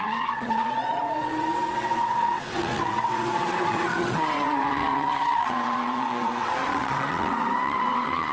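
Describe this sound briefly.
BMW E36 coupe drifting in circles: the engine revs up and down over and over while the rear tyres squeal without a break.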